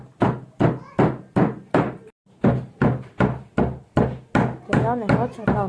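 Cleaver chopping raw meat on a round wooden chopping block, steady sharp strikes about three a second with a brief pause about two seconds in. A voice sounds over the last couple of seconds of chopping.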